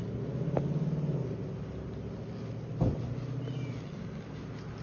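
Road traffic running past: a vehicle's engine hum and tyre rumble that swells in the first second and a half and then eases off, with one sharp thump about three seconds in.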